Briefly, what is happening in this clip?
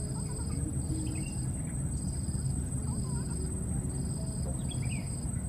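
Insects calling.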